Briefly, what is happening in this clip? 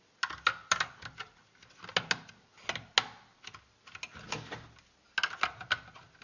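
LEGO plastic parts clicking and snapping as curved white panels of a LEGO Saturn V model are pressed into place, in several clusters of sharp clicks with handling noise between.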